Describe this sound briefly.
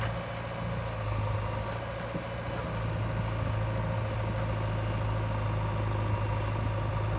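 Diesel engines of a JCB 3DX backhoe loader working its digging arm and a Mahindra tractor idling beside it: a steady low engine drone that swells and eases slightly as the backhoe works.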